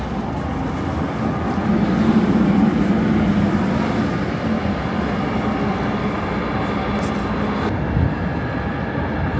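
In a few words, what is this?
machinery hum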